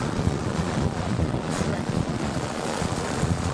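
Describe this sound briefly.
Steady, heavy wind noise buffeting the microphone, mixed with the road noise of a car driving on a wet road.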